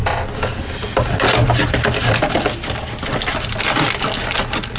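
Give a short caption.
Trading cards and their packs being handled on a table: irregular taps and clicks.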